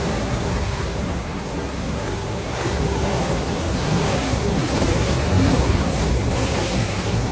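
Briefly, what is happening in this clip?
Heavy king-tide surf: rough waves breaking and washing against a seawall, a continuous rush that swells as each wave breaks.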